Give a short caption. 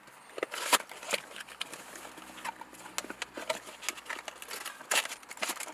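Socket ratchet clicking in short bursts of strokes, tightening the steering-column nut that holds a Works Bell short hub.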